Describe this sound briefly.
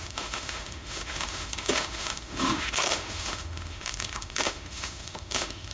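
Clear plastic stretch wrap and sticky tape being crinkled and torn off a wrapped package, in irregular crackles with a few sharper, louder rips.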